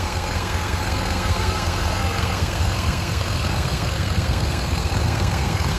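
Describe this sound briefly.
6.6-litre LML Duramax turbo-diesel V8, emissions-deleted and fitted with a cold air intake, idling steadily, heard close up in the open engine bay.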